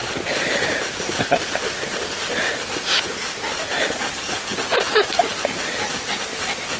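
A dog panting hard close by after running fetch, with a few short sharp sounds in quick succession about five seconds in.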